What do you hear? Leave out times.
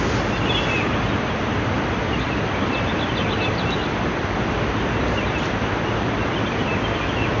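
Steady outdoor ambience: a low, even rumble like distant traffic, with small birds chirping faintly now and then.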